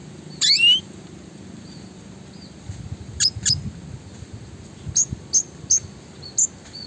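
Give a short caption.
Red siskin singing: scattered short, high chirps and calls broken by fast rolling trills.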